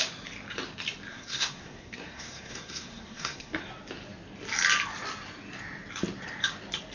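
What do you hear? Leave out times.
Two people biting and chewing crisp pieces of raw amra (hog plum) fruit close to the microphone, with irregular sharp crunches throughout.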